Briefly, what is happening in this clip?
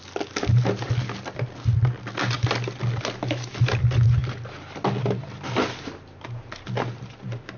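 Foil trading-card pack wrapper crinkling and tearing as it is ripped open by hand, with irregular crackles and the cards being handled.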